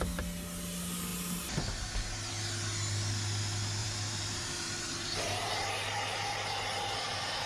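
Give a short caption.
Shop vacuum motor running steadily with a whooshing hum while its hose cleans the cab floor of a truck.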